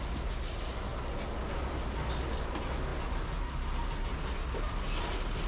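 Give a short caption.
Ashok Leyland bus diesel engine running steadily, heard from the driver's cabin as a heavy low rumble.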